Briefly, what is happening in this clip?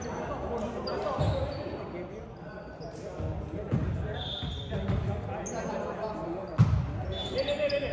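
Indoor volleyball game: scattered thuds of the ball being hit and landing.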